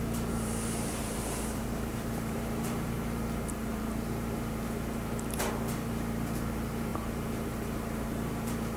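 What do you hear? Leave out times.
Steady mechanical hum with a constant low tone, running evenly throughout, with a few light clicks.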